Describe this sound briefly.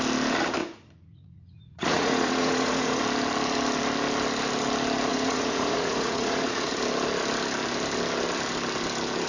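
Cordless impact wrench hammering on a puller's centre screw, straining to pull off a badly rusted, stubborn lawnmower blade adaptor.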